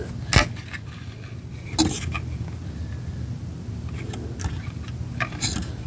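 Handling noise from the camera being adjusted: one sharp click about two-thirds of half a second in, then a few faint rustles and light taps.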